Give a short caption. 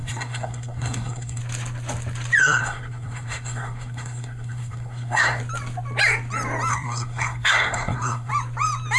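A litter of three-week-old Australian Shepherd puppies whimpering in short, high-pitched calls that come in clusters.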